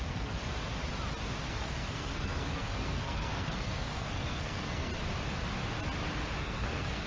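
Steady outdoor background noise: an even hiss with a low rumble underneath, no distinct events.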